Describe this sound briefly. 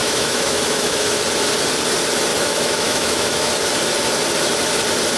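Motor-driven process pumps and machinery of a wood impregnation and hot-oil plant running steadily: a loud, even machine hum with a held mid-pitched drone.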